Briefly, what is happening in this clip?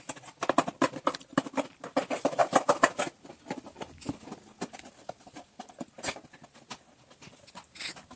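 A cardboard drink carton being cut in half.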